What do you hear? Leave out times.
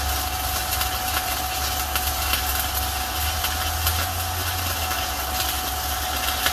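Stick welding arc from a Titanium Unlimited 200 welder: a steady crackle and sizzle with rapid small pops over a low hum.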